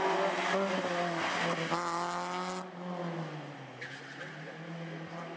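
BMW E30 3 Series race car's engine working hard through tight slalom turns, with the tyres squealing for about a second midway. The engine note then falls and runs lower and steadier.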